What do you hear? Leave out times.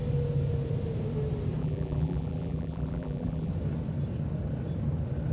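Volvo B7TL double-decker bus heard from inside the saloon: its diesel engine runs steadily under way, with a transmission whine that rises and falls as the bus speeds up and slows.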